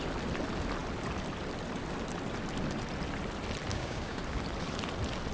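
Wind and a wide, fast-flowing river making a steady, even rushing noise.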